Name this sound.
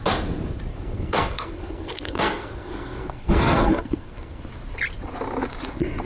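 horn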